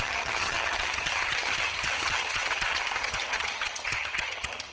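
Audience applauding, with a few single claps loud and close among the general clapping; it fades away near the end.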